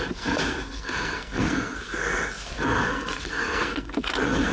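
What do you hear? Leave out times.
A person breathing hard and fast through the mouth and nose, panting in a quick, steady rhythm of short puffs, out of breath from exertion.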